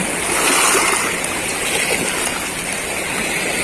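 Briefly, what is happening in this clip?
Steady rush of open water lapping around a man wading waist-deep, with a few faint small splashes.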